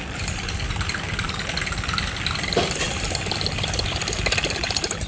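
Baitcasting reel being wound in fast, a rapid whirring rattle, over a low steady drone.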